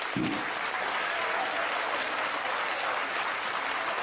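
Members of parliament applauding steadily in the chamber, with one short, deep sound about half a second in.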